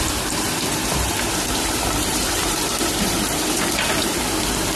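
Sliced bitter gourd (karela) deep-frying in hot oil: a steady sizzling hiss with a few scattered sharp pops.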